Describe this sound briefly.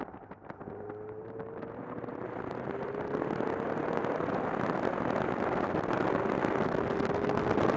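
Subaru BRZ's flat-four engine pulling hard through the gears, its note rising in pitch several times, under heavy wind rush on the outside-mounted microphone that swells with speed.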